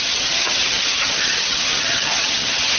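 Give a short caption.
Sliced onions and whole green chillies sizzling steadily in hot oil in a large iron kadai, stirred with a perforated steel ladle. The onions are frying down to pakoda-like crispness.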